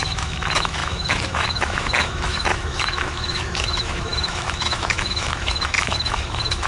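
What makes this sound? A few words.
animal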